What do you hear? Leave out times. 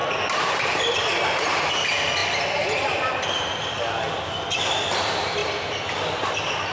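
Badminton shuttlecock being struck by rackets during a doubles rally, sharp knocks at irregular intervals, with players' footfalls and chatter echoing in a large hall.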